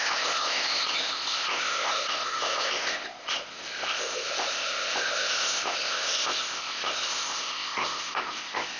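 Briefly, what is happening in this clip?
Handheld angle grinder with an abrasive disc grinding a steel blade cut from a motorcycle brake disc: a steady grinding noise broken by many sharp clicks.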